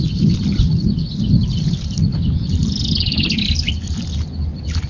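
Liquid pouring from a watering can's spout onto mulched soil, a continuous low splashing. About three seconds in, a songbird sings one short, rapid high phrase.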